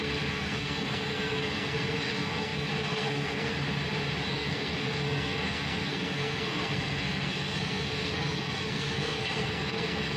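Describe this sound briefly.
Freight train cars rolling steadily past a grade crossing, a continuous rumble of steel wheels on the rails.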